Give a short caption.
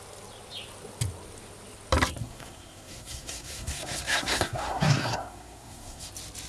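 A serrated knife sawing back and forth through a cooked steak and scraping a wooden cutting board. It comes in two runs of quick strokes, each starting with a sharp knock on the board.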